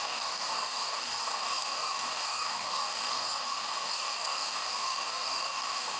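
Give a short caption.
A dishwasher in its wash cycle, heard from inside the tub: a steady rush of water spraying against the racks and walls, with a few sharp ticks. The spray arms are clogged and not spinning.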